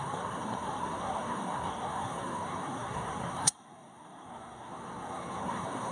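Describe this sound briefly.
Steady outdoor background hiss.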